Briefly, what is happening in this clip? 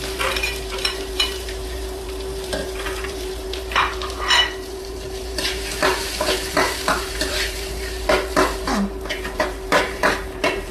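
Diced carrots and peas sizzling in a hot steel wok while a metal spatula stirs and scrapes them, clinking against the pan many times, over a steady hum.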